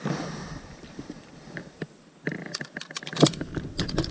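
Small clicks and rattles of a pistol being handled in the hands, with one sharper click late on.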